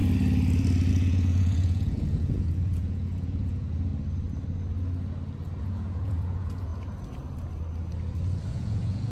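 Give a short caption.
Street traffic.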